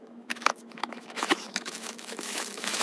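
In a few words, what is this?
plastic packaging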